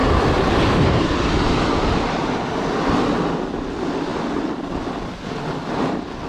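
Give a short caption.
Wind rushing over the camera microphone while snowboarding, mixed with the scrape of the snowboard sliding and carving on packed snow; the rush swells and eases through the turns, with brief lulls.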